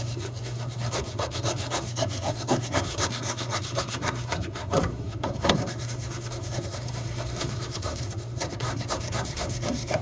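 Edge of a torpedo level scraped rapidly back and forth on a sheet-metal plate, rasping off the old inducer-motor gasket from around the flue opening. The strokes come in quick succession over a steady low hum, pause briefly near the end, and a sharp tap follows.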